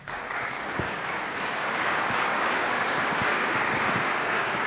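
Congregation applauding, the clapping starting just after the start and then holding steady.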